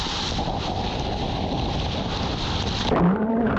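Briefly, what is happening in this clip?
Sea water rushing and splashing around a surfboard-mounted action camera as a surfer paddles out, with wind buffeting the microphone.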